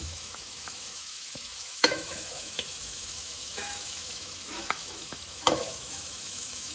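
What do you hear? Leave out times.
Prawns sizzling steadily in hot oil in a nonstick kadai.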